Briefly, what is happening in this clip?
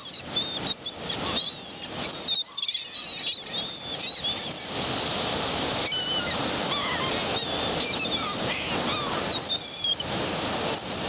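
Ocean surf breaking steadily on a beach, with wind gusting on the microphone.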